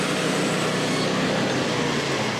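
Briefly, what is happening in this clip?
Frontier OS35 portable band sawmill running, its warmed-up gasoline engine steady and smooth.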